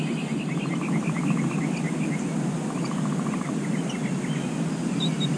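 Birds calling: a run of short, quick chirps, several a second, with a fast rattling trill twice, over a steady low background noise.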